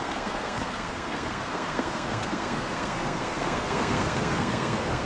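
Sea surf breaking and washing on a rocky, pebbly shore: a steady rush of waves, with a couple of faint clicks about two seconds in.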